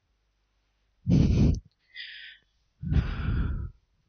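A man breathing out hard twice into a close headset microphone, the two breaths about a second and a half apart, with a quieter hiss of breath between them.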